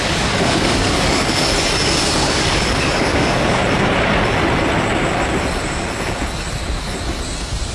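Train running on rails: a steady rushing rumble of wheels and running gear that eases off and grows quieter in the second half.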